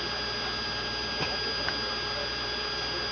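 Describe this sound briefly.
Steady machine whine and rushing noise heard inside an Ilyushin Il-18 cabin on the ground.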